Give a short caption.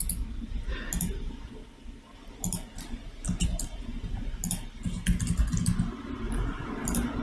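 Irregular, scattered clicks of a computer mouse and keyboard as a channel is created and named in Discord, over a low background hum.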